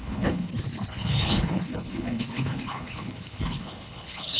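Gouldian finch nestling giving short, high-pitched squeaks while held in the hand for leg-ringing, with a quick run of them in the middle. Soft rustling of fingers handling the chick underneath.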